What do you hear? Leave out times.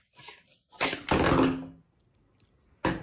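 Handheld rotary pipe cutter being turned around a 50 mm plastic sewer pipe.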